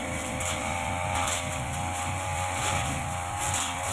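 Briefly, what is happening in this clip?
Backpack brush cutter running, its engine note wavering up and down as the blade cuts through light grass and undergrowth. Frequent short crackling swishes as the blade strikes vegetation.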